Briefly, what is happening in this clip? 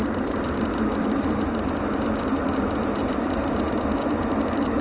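Boeing 777-300ER's GE90 turbofan engines running at low thrust as the airliner rolls slowly after landing: a steady rumble that grows slightly louder.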